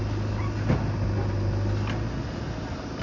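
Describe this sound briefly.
JCB 3DX backhoe loader's diesel engine running as the backhoe digs and loads soil.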